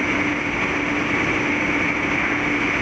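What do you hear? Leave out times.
Forta sawmill line running under commissioning: the canter's circular saws and the chain conveyors and transfer deck make a loud, steady machine noise.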